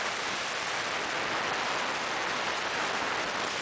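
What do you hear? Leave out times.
Speedboat running at speed across open water: a steady rushing hiss of water spray and wind past the hull, with no letup.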